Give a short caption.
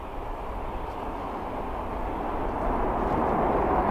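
Boeing 787-9's GEnx-1B jet engines during the landing rollout.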